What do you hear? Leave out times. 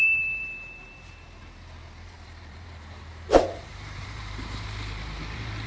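Street sounds: a few sharp knocks.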